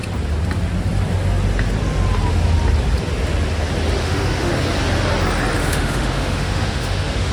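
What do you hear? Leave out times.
Road traffic on a wet street: a steady low rumble.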